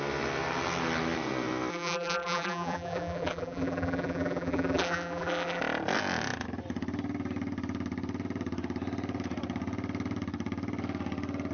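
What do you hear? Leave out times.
Small KTM youth dirt bike engine running at the drag strip's starting line.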